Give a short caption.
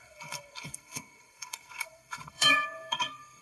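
Metal kitchen utensil clicking and knocking in a frying pan as fried green beans are lifted out.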